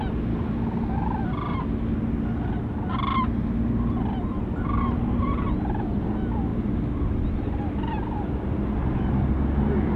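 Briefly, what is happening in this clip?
A large flock of migrating birds calling as it flies over, with many short calls overlapping at irregular intervals, over a steady low hum.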